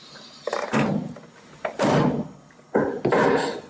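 Three knocks and clicks about a second apart, the last the loudest, from the electric motorcycle's ignition key switch being worked as the dashboard powers on.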